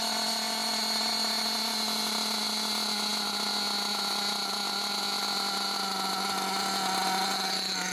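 Alpha Plus two-stroke nitro glow engine in an RC buggy idling steadily with a high buzz, while its top-end needle is leaned during break-in. Near the end the pitch steps up a little.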